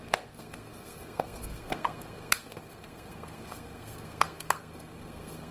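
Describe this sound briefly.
Sharp, irregular clicks and taps of wiring and plastic parts being handled on a Harley-Davidson Road Glide's frame, over a steady low hum.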